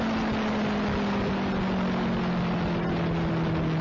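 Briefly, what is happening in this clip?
Suzuki Hayabusa inline-four motorcycle engine running at speed under heavy wind rush on the microphone. The engine note falls slowly and steadily as the bike slows down.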